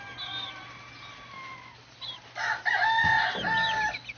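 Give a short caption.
Young gamefowl chickens, black and Sweater–Roundhead crosses, clucking and peeping in a wooden coop. The sound is a run of quick high chirps with some longer drawn-out calls.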